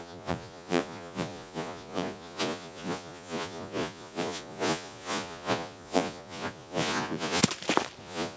walking fast inside a forest